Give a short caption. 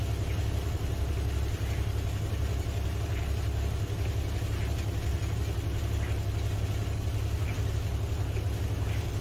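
International semi-truck's MaxxForce 13 inline-six diesel running steadily at highway cruise, heard from inside the cab as a deep, even drone. Over it lies the hiss of rain and road spray.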